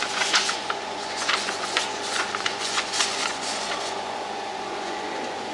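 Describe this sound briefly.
Fractional laser machine running with a steady hum.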